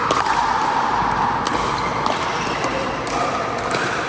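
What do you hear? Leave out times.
Pickleball rally: sharp pops of paddles striking the plastic ball and the ball bouncing on the court, at irregular intervals.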